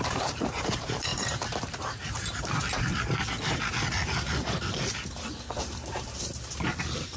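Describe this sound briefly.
A French bulldog panting close to the microphone, with scattered snips and rustles from scissors cutting a lamb's wool.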